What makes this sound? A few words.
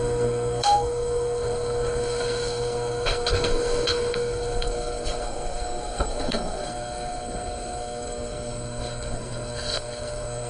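tube radio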